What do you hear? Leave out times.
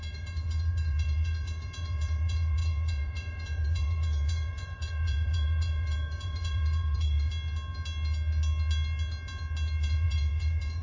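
Grade-crossing warning bell ringing steadily with rapid dings as the train approaches.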